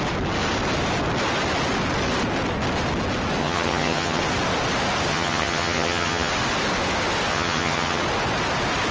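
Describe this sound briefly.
Heavy wind rushing over the microphone of a motorcycle riding at speed, with the Bajaj Pulsar 180's single-cylinder engine running underneath.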